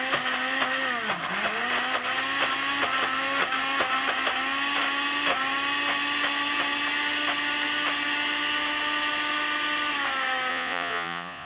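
Countertop blender motor running, pureeing a thick spice paste blended with oil. Its whine sags briefly about one and a half seconds in as the blades take the load, then holds steady. Near the end the motor is switched off and winds down to a stop, its pitch falling.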